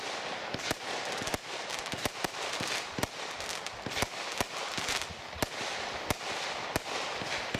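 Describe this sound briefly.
Keller 'Firestorm' consumer firework cake (Verbundfeuerwerk) firing.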